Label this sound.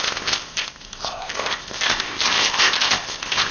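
chewing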